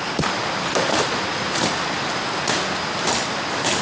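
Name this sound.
knocking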